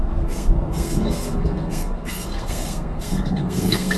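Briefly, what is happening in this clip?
Aerosol spray-paint can hissing in many short bursts.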